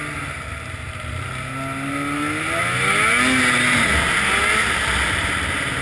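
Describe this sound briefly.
Snowmobile engine under way.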